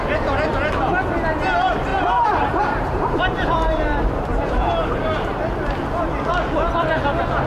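Several overlapping, distant voices: players and sideline calling out and shouting, with general crowd chatter at an American football field.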